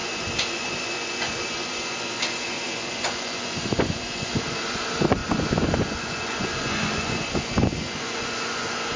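Powered-up CNC vertical machining center humming steadily. A faint whir comes and goes as the axes are jogged from the control panel. Several loud knocks and clunks come in the middle, the loudest around the halfway point.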